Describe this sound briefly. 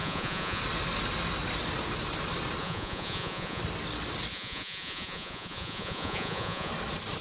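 Box truck's diesel engine running as it manoeuvres.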